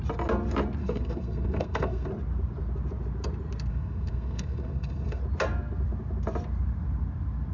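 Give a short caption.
Scattered small clicks, taps and scrapes of a screwdriver and hands working the terminal screws and wiring of a pool pump timer, with a few sharper metallic clicks standing out, over a steady low background hum.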